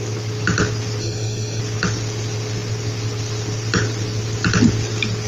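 Several faint, sharp clicks at a computer, irregularly spaced, over a steady low electrical hum.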